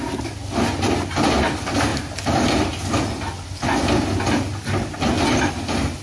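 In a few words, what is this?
sheep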